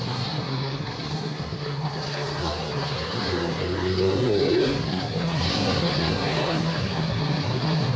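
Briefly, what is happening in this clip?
Several demolition derby cars' engines running and revving together, their pitch rising and falling.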